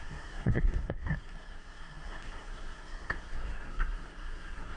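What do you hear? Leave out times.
Steady hiss of water running in a partly frozen waterfall.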